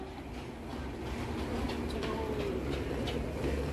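A train horn's note ends just after the start, followed by a steady low rumble with scattered light clicks of a train moving on the tracks.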